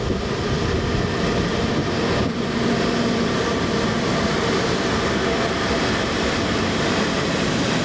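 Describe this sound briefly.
Freight train hauled by an electric locomotive passing, its long string of open wagons making a steady loud rumble and clatter of wheels on rails.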